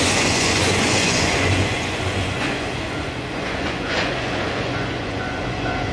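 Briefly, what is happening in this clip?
Freight train of tank wagons rolling past, wheels clacking on the rails.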